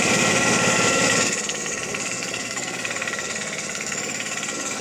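Motorboat engine running with a rapid, steady chug. It is loud for the first second and a half, then drops to a lower, even level.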